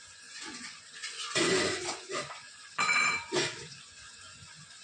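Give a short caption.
A spoon stirring chicken in masala in a cooking pot, scraping and clattering against the pot in short bursts over a faint steady sizzle as the chicken fries.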